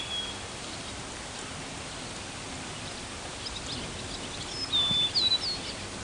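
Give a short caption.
Songbirds chirping and trilling in short repeated calls over a steady outdoor background, with the soft, muffled footfalls of a horse moving on arena dirt.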